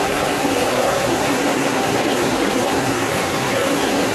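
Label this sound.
cooling tower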